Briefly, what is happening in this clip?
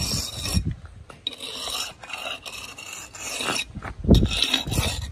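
Steel trowel scraping along the fresh mortar joints of a concrete block wall, cleaning off the excess mortar in runs of quick strokes.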